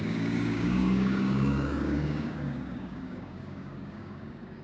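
A motor vehicle driving past on the street, its engine and tyre noise swelling to a peak about a second in and fading away over the following seconds.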